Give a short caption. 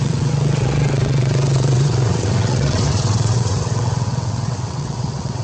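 Motorbike engine running past.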